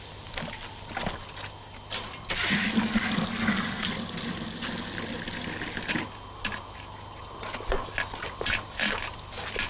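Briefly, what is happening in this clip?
Water splashing and pouring as a clay pot is filled by hand at the edge of a pond, with small knocks and dribbles between.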